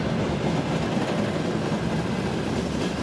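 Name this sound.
freight train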